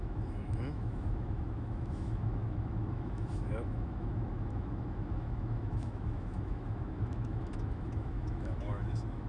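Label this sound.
rumble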